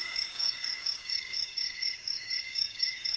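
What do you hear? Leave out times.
Night chorus of crickets and other insects.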